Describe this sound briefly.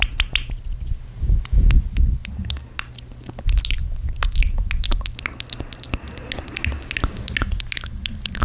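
Close-miked kisses, wet lip smacks and smooches right on a microphone: a fast, irregular run of sharp clicks and pops over a low breathy rumble.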